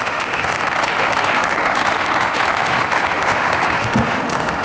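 Applause from the members of parliament, many hands clapping, tapering off near the end.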